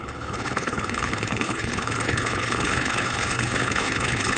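Homemade brushless Newman motor, a magnet rotor spinning between two copper coils and switched by a 2N3055 transistor, running with a steady, fast-pulsing whir. It grows louder over the first second or two as a 15,000 µF capacitor connected across its input speeds the motor up, then holds steady.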